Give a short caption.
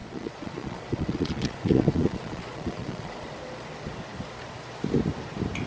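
A slingshot bow shooting arrows.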